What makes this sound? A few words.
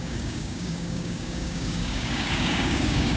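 engine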